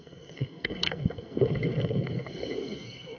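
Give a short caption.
Water sloshing and gurgling around a camera moved just under and up through the surface, with a few knocks early on.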